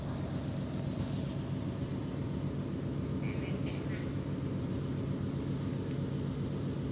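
A steady low hum, unchanging throughout, with a faint brief voice-like sound about three and a half seconds in.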